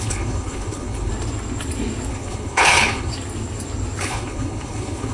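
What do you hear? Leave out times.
Metal utensil clinking and knocking against metal cookware.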